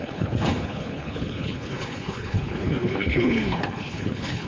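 Steady wind buffeting the microphone over a small boat on the water, with a sharp knock under a second in and rustling and thuds as a collapsible trap net is hauled aboard and shaken out.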